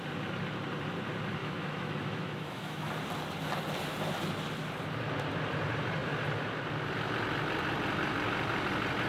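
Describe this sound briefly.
GMC pickup truck's engine running at low speed as the truck creeps forward.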